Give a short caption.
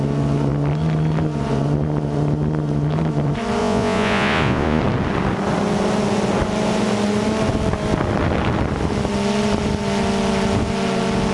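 DJI Phantom 2 quadcopter's four electric motors and propellers whirring in flight, recorded by the camera mounted on the drone itself. It is a loud, steady hum of several pitches, which shift a few times as the motor speeds change.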